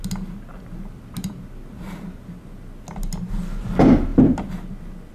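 A few faint clicks of a computer mouse and keyboard, with one louder knock about three and a half seconds in, over a low steady hum.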